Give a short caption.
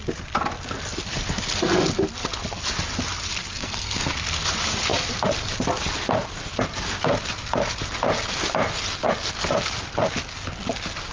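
Gloved hands tossing and pressing chicken pieces in a metal tray of dry breadcrumbs: a dense, continuous crunching and crackling of the crumbs, made of many quick clicks.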